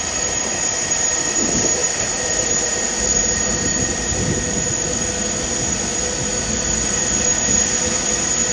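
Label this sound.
jet engine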